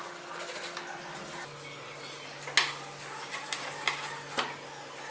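A cloth wiping and rubbing over a carved wooden spoon, with four or five short, light knocks of wood on the board, the first about halfway through.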